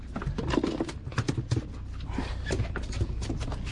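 Steady low hum of a fishing boat's engine under a run of sharp, irregular clacks and knocks from a stickbait lure and tackle being handled on the deck.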